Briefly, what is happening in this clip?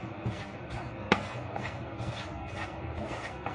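Wooden spatula scraping and stirring dry semolina and chana dal around a nonstick frying pan in quick, rough, repeated strokes while the semolina is dry-roasted.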